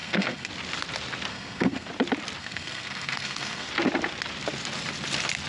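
Steady rain falling on a field of pepper plants, with scattered sharp snaps and knocks as hot cherry peppers are picked by hand and dropped into a plastic basket.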